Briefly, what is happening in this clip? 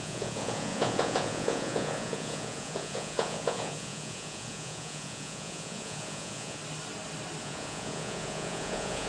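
Chalk tapping and scraping on a blackboard as a line of an equation is written.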